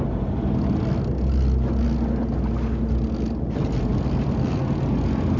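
Boat engine running steadily with a low hum, under a constant hiss of wind and water.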